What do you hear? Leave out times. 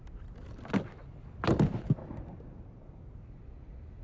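Wooden skateboard clacking on asphalt during a rail-stand trick.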